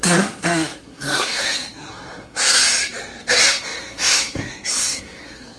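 A young man gasping and huffing in about six short, forceful breaths, the first with a voiced grunt, in disgust at the foul taste of a Bean Boozled jelly bean he has just eaten.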